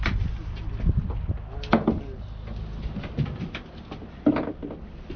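Low steady hum of a fishing boat's engine, fading about halfway through, with scattered knocks and clunks on the deck.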